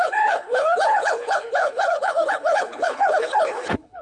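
Hoolock gibbon calling: a rapid, even series of whooping notes, each rising and falling in pitch, about four a second. The calls cut off abruptly just before the end.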